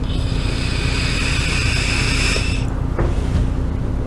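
Long hissing draw through the tank of a Vaporshark DNA 200 vape mod firing at 35 watts, lasting about two and a half seconds, followed by a softer breath as the vapor is exhaled.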